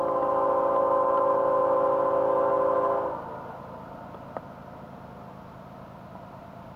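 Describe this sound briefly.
Horn of a GE Evolution Series diesel locomotive leading a freight train, sounding the grade-crossing signal: long, long, short, long.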